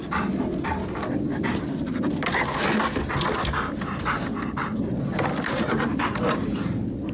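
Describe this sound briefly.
Dog panting, with irregular short scuffs and scrapes throughout.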